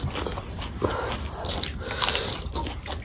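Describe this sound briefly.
Close-miked mouth sounds of eating: chewing and biting into food, including a raw green chilli.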